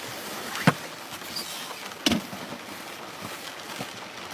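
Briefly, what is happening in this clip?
Steady hiss of heavy rain.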